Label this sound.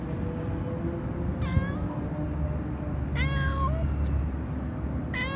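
cat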